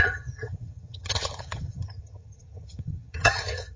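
Metal clinks and scrapes of a steel plate being set down as a lid on a steel cooking pot, in a few short separate knocks.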